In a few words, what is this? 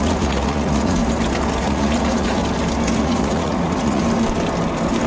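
oil expeller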